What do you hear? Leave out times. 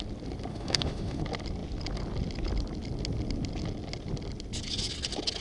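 Mountain bike rolling along a dirt trail: knobby tyres crunching and hissing over the packed dirt and leaves, with scattered clicks and rattles from the bike over bumps and a steady low rumble.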